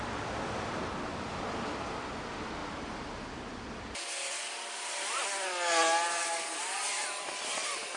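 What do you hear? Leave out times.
Road traffic: cars driving past on a two-lane road, a steady low rumble of engines and tyres.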